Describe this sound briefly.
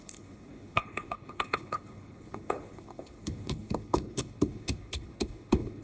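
Stone pestle striking a speckled stone mortar as roasted fennel seeds, cardamom and dry ginger powder are pounded into powder. First come a few scattered knocks, some with a short ring.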